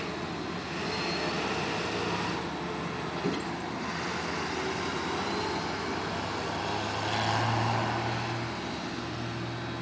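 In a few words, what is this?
tractor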